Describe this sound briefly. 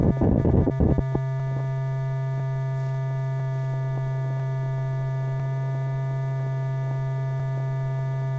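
Low, steady electrical hum with a few faint steady higher tones: the background noise of an old film soundtrack running with no narration.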